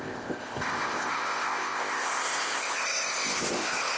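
Steady rushing noise with a faint high whine from a radio-controlled model in motion, coming in about a second in.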